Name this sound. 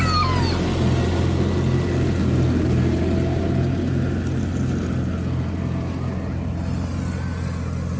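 tractor engine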